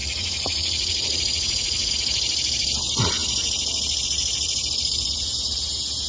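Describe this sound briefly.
Steady high-pitched insect chorus.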